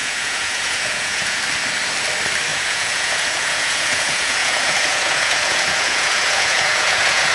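Roco model passenger train rolling past on its track: a faint, steady rushing hiss of wheels and motor that grows slowly louder.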